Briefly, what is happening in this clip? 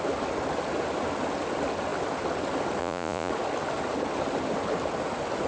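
Stream water flowing steadily over and between rocks.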